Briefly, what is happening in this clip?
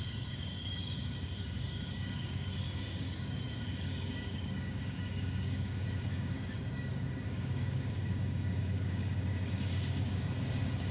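Loaded coal train rolling past, its hopper cars giving a steady rumble.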